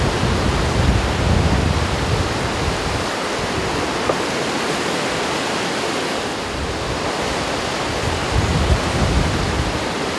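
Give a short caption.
Ocean surf breaking and washing up the beach in a steady rush.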